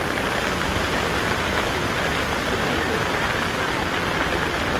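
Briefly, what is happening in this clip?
Steady rain falling on a wet road, a constant even hiss.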